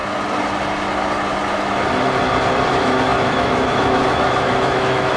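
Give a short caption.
Belt-driven noodle-cutting machine running as a sheet of egg-noodle dough feeds through its cutting rollers, a steady mechanical hum and whir.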